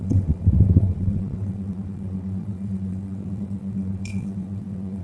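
Steady low hum, with a few soft low thumps about half a second in and a brief click about three and a half seconds in.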